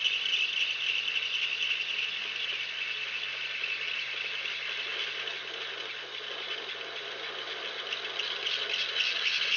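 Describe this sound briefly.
A drill bit in a Logan lathe's tailstock chuck squealing as it cuts into a spinning cast iron blank.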